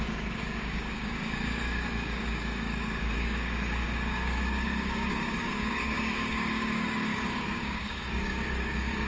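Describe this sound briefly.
Racing kart engine heard onboard at racing speed, its pitch sliding down as it slows into the corners and climbing again on the straights, several times over.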